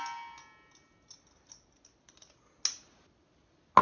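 A clink against a stainless steel mixing bowl that rings and fades over about half a second, followed by faint small ticks, a sharp click about three seconds in, and a louder knock near the end.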